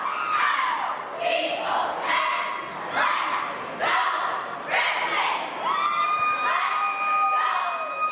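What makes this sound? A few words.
cheerleaders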